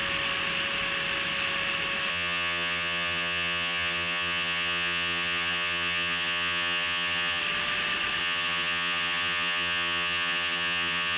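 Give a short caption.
Freewing 70 mm electric ducted fan with an inrunner motor, heard from a camera mounted on the model F-16 in flight: a steady high whine over a loud rush of air.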